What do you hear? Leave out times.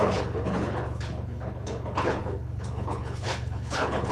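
Husky adjustable work table with a steel frame and butcher-block top being wheeled on its casters across the floor and manoeuvred into place, with repeated knocks, rattles and scraping, busiest about half-way through. A steady low hum runs underneath.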